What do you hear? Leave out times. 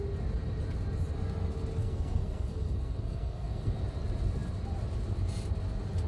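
Steady low rumble of a vehicle on the road.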